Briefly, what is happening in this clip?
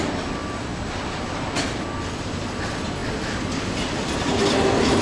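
Double-stack intermodal container train rolling past close by.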